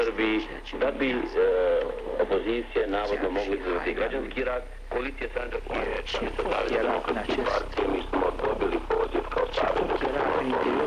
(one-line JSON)
{"title": "Radio under sanctions Belgrade, Serbia", "date": "1999-06-25 20:00:00", "description": "archive recording, from a trip to Belgrade in 1999", "latitude": "44.80", "longitude": "20.49", "altitude": "140", "timezone": "Europe/Belgrade"}